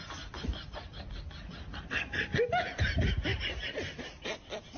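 People laughing in short, broken bursts, loudest from about two seconds in to about three and a half seconds in.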